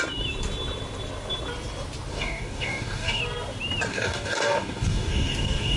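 A few short bird chirps, with sharp metallic clinks of a steel plate lid against a cooking pot about four to four and a half seconds in, then a low rumble rising near the end.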